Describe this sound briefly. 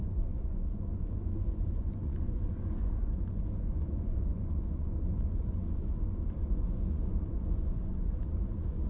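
Steady low rumble of a car's engine and road noise heard from inside the cabin while driving on a wet road.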